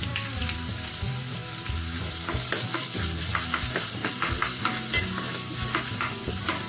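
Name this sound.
frying onions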